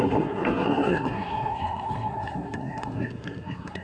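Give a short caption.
Distant shouted calls from voices at a ball field: a few short rising and falling yells.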